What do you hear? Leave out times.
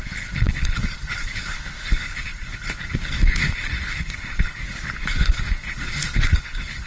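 Skis running through deep fresh powder, heard from a GoPro on the skier: a steady low rumbling rush with a hiss, broken by frequent irregular thumps and knocks from turns and bumps.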